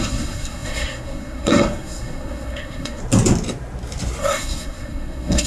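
A metal cake pan and serving platter being handled as the pan is turned over, with two brief knocks about a second and a half apart against quiet room tone.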